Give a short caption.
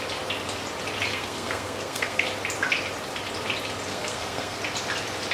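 Potato fritters frying in hot oil in a pan: steady sizzling with many scattered crackles and pops.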